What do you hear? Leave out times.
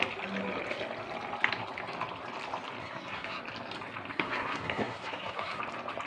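Tapioca and meat cooking in gravy in a metal pot, simmering with a steady hiss. A wooden spoon scrapes and knocks through the mixture as it is stirred.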